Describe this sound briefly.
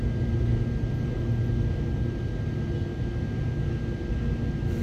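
Seoul Subway Line 4 train heard from inside the car while running.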